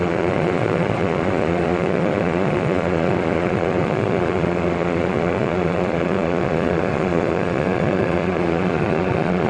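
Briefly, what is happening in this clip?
Steady cabin noise of a Boeing 747-400 taxiing: its jet engines running at low taxi power and the airliner rolling along the taxiway, heard from inside the passenger cabin.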